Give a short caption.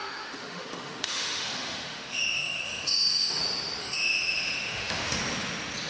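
Basketball shoes squeaking on a hardwood gym floor as players run and stop: many short, high squeals over one another, with a few basketball bounces, all echoing in a large hall.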